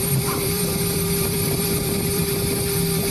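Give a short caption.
CNC engraving machine spindle running at speed while its bit cuts lettering into an aluminium composite panel: a steady whine with a constant tone and high-pitched ringing over a dense cutting hiss, with a few faint ticks.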